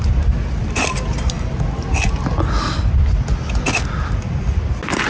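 A few sharp clicks about a second apart over a low steady rumble, from paper and small objects being handled on gravel. Near the end come crunching footsteps on gravel.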